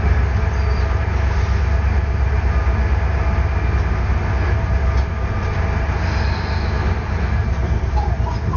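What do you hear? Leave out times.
Cab of an EMD GT36HCW diesel-electric locomotive under way: the two-stroke diesel engine runs with a steady low drone over the rumble of wheels on rail.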